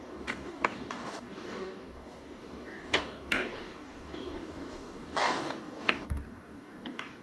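Snooker balls clicking: the cue tip striking the cue ball and the cue ball striking an object ball, heard as sharp clicks now and then over a quiet arena hush, as a red is potted.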